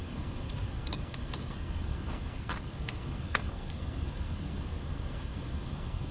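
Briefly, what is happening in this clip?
Steady low background rumble with a few faint light clicks of a tiny M2 nut and screw being worked by hand against a metal limit-switch bracket.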